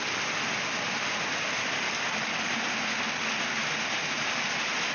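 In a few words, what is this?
rain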